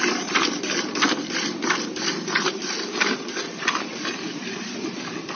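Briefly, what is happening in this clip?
Hand-milking a Murrah buffalo.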